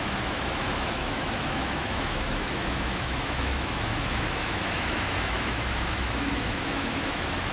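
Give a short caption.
Heavy rain pouring down: a loud, steady hiss.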